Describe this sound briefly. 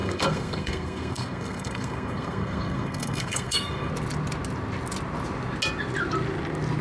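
Kitchen scissors snipping through raw tiger shrimp shells and heads over a stainless steel tray.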